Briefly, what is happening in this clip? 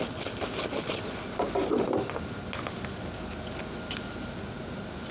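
Flush cutters snipping a printed-in support disc out of a 3D-printed plastic bracket.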